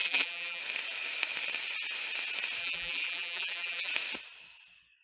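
Vape atomizer coil in a SMOK tank firing and sizzling as it vaporises e-liquid: a steady hiss with scattered crackles that stops about four seconds in and dies away over the next second.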